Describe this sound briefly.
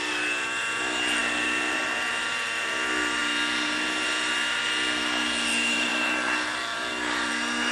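Hirobo Freya 90 radio-controlled model helicopter flying: its glow-fuel engine and rotor blades run at high speed, the pitch rising and falling again and again as the engine is loaded and unloaded through aerobatic manoeuvres.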